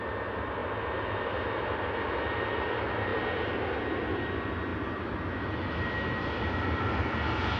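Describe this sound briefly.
Boeing 737-800's CFM56 jet engines at takeoff thrust on the takeoff roll.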